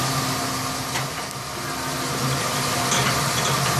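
Steady hiss and low hum of restaurant background noise, with a faint click about a second in and a slightly louder click about three seconds in.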